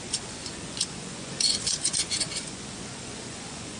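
Cold Steel Kudu folding knife being opened by hand: faint metallic clicks from the blade and lock, two single clicks and then a quick cluster around the middle.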